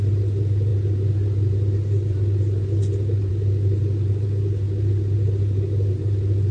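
Steady low hum, unchanging throughout, with one faint tick about two and a half seconds in.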